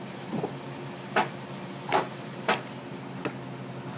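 Nile monitor biting and working a rat in its jaws: a faint click, then four short, sharp clicks and knocks at uneven intervals about half a second to a second apart.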